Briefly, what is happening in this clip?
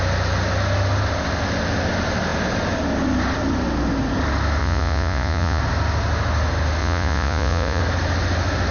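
Nissan Diesel KG48U truck crane's 12.5 L PF6TB turbocharged intercooled diesel engine pulling hard on the road, with a faint high whine climbing in pitch as it revs.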